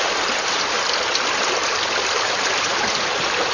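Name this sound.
river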